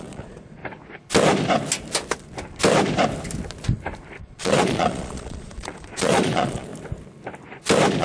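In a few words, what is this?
rifle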